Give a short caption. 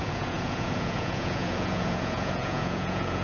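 Narrow-gauge diesel locomotive's engine running steadily as it approaches and passes, growing louder.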